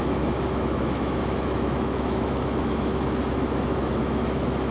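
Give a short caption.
Steady railway noise of an InterCity 225 electric train pulling slowly away into a tunnel: a constant hum with a steady whine running under it, holding level without rising or fading.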